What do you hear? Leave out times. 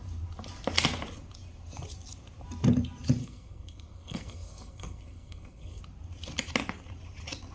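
Plastic packaging crinkling and rustling in short, irregular bursts as small plastic jelly cups are pulled from a plastic bag and set down on a plate, with a low steady hum underneath.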